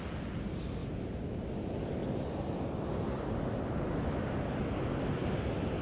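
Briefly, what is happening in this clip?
Ocean surf breaking on a sandy beach: a steady rush of waves that slowly swells and eases, with wind on the microphone.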